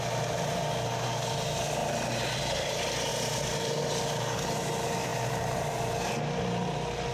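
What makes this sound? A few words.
belt sander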